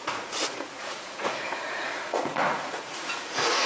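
Footsteps and scuffs on stone stairs in a small echoing space, with a few sharp knocks and a louder rustle near the end.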